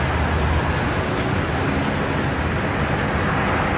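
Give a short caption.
Strong wind blowing through leafy trees: a steady rushing noise with a low rumble underneath.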